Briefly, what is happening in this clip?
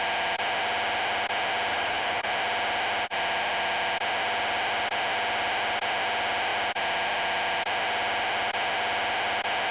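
A dense, steady wall of noise with a hum running under it: the 'I'm Peppa Pig' voice clip stacked on itself so many times that the words blur into one continuous drone.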